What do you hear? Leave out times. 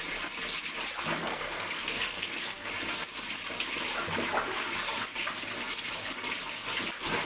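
Steady running water while long hair is lathered with shampoo.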